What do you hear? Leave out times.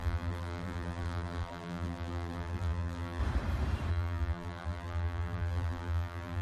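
Freight train of autorack cars rolling past, a steady rumble and rattle of wheels on rail.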